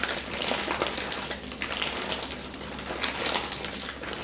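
Plastic zip-top bag crinkling in irregular bursts as chicken tenders in marinade are squeezed and worked through it by hand.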